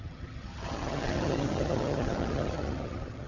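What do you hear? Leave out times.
Mediterranean waves breaking on a pebble beach.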